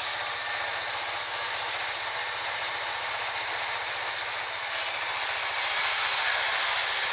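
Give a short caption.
Large vertical band saw running and ripping lengthwise through a rain tree log, a steady, loud, high-pitched hiss of the blade in the wood.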